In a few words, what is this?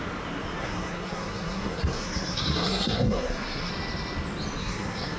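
bird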